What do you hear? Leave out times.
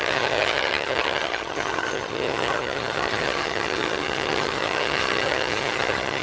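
A BNSF intermodal train of double-stack container and trailer cars rolling past, a steady rumble of wheels on rail with a thin high wheel squeal running under it as the cars round the sharp curve.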